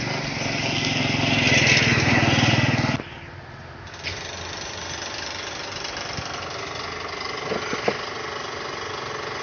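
A small engine running with a rough, pulsing low hum that grows slightly louder and then cuts off suddenly about two and a half seconds in. A fainter steady hum follows, with a few light clicks.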